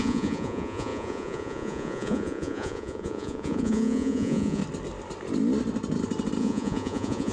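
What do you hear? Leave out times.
Enduro dirt bike engine revving up and down in short, repeated bursts of throttle while being ridden off-road.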